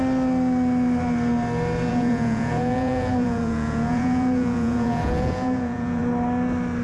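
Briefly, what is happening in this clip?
Snowmobile engine running hard under throttle through deep powder snow.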